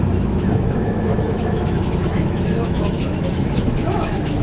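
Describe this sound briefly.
Interior of a NABI 416.15 (40-SFW) transit bus heard from the rear seats: the diesel engine's steady running mixed with road noise.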